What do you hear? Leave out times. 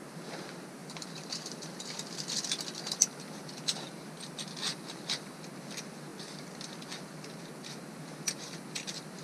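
Ice-climbing hardware clicking and scraping: carabiners and an ice screw clinking against each other and the ice as the screw is placed.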